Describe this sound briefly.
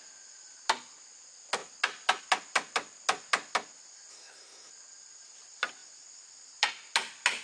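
Sharp blows of a hand tool on bamboo, coming in irregular bursts of a few to a dozen quick strikes with pauses between, over a steady high-pitched drone of insects.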